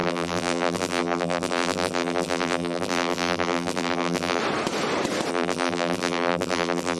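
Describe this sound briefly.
Fireworks display.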